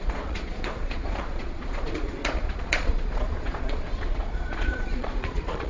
Sec., Zhongxiao E. Rd., 大安區, Taipei City - Underground street
Daan District, Taipei City, Taiwan